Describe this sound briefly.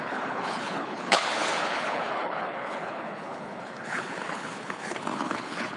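Hockey skates scraping and carving across rink ice.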